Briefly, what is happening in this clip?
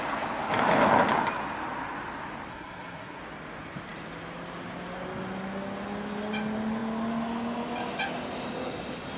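AnsaldoBreda Sirio light-rail tram approaching along the track.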